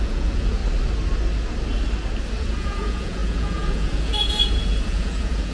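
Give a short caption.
Urban street traffic.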